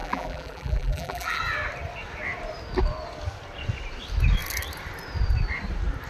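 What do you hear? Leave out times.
Birds calling in the open.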